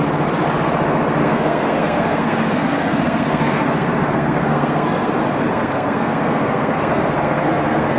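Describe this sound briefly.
EMD SD38 diesel locomotive with a 16-cylinder two-stroke engine, running steadily under load as a continuous low drone.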